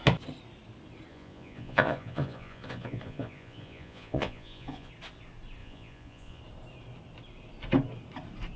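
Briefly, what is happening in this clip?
Lie-Nielsen router plane paring the bottom of a dado in a wooden rail.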